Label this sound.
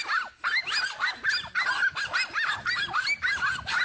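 fowl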